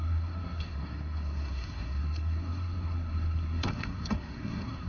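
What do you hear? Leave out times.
Low wind rumble on the microphone, rising and easing in gusts.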